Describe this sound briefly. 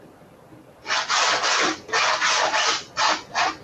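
Small palette knife scraping Indian yellow paint across a small canvas. A few rasping strokes come first.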